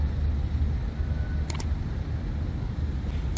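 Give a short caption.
Steady low rumble of city traffic.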